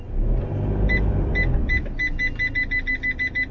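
Vehicle parking-sensor beeper sounding over the engine running at low speed while the campervan is manoeuvred into its pitch: short high beeps that come quicker and quicker as the van closes in on an obstacle. A single sharp click near the end.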